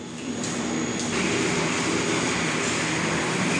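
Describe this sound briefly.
Puff snack processing line machinery running: a steady mechanical drone with a constant hum.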